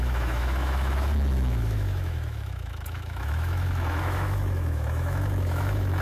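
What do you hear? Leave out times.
ARO 4x4 off-roader's engine running under load in deep snow.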